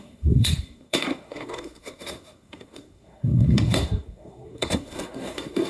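A blade slitting the tape along the top seam of a cardboard box: scratchy scraping strokes and clicks, with dull thumps of the box being handled about half a second in and again about three and a half seconds in.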